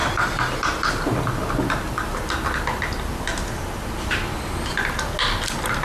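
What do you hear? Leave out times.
A spoon stirring protein powder into water in a small glass, clicking and scraping against the glass.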